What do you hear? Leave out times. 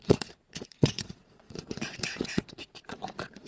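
Small plastic parts of a Transformers Bot Shots Thundercracker toy clicking, snapping and scraping as it is folded by hand from robot into jet form.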